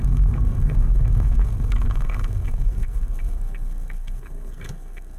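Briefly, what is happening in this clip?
Car engine and road noise heard from inside the cabin, fading as the car slows and pulls in to stop.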